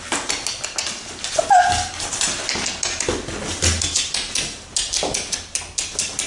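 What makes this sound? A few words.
puppy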